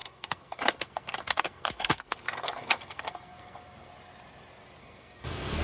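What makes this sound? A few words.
plastic crushing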